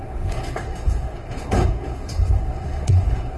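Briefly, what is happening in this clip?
Trading cards being handled and set down on a table: several separate taps and soft knocks.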